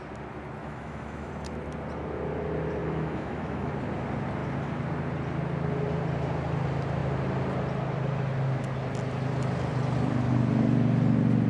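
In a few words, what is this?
vehicle engine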